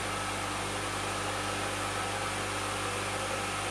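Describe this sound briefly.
Electric motor and spinning tooth cutter of a wheel-cutting setup running with a steady hum while teeth are cut in a brass chronometer wheel.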